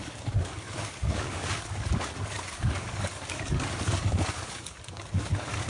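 Boiling mud bubbling and plopping irregularly deep inside a steaming Yellowstone mud pot vent, over a steady hiss.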